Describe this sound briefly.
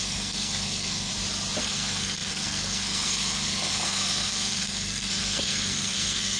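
Halved chickens sizzling in their juices in a double-sided grill pan, with light clicks of metal tongs turning them.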